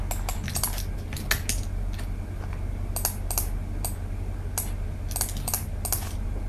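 Computer keyboard typing: an irregular run of light key clicks, over a faint steady low hum.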